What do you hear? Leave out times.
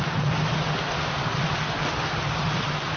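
Outdoor forest ambience recorded through a homemade binaural microphone while walking a leaf-strewn dirt trail: a steady rustling hiss with scattered sharp crackles of leaves and twigs underfoot.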